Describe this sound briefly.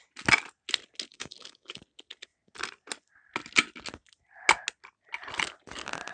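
Irregular clicks, taps and crackles close to the microphone: wooden Brio toy trains and track pieces clattering as they are pushed and handled.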